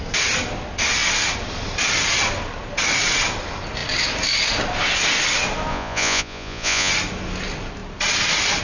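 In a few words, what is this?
spray can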